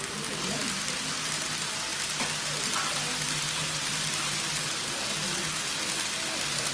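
N-gauge model of a JNR 185 series train running on its track: a steady hissing whir of wheels and motor, with a low hum underneath and a few faint clicks.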